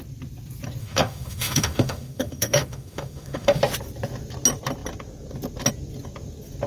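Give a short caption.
Ratchet socket wrench clicking on a bolt at a lawn tractor's mower-deck pulley, with scattered metal clinks and knocks. The clicks come irregularly.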